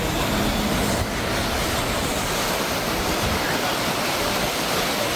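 A car driving through deep floodwater, its wheels churning and splashing the water in a loud, steady rush.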